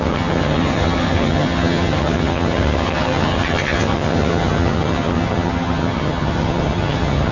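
City street traffic: steady road noise, with a low engine rumble from a passing vehicle through the first half. A quick cluster of sharp clicks about three and a half seconds in.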